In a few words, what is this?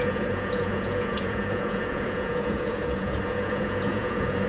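potter's wheel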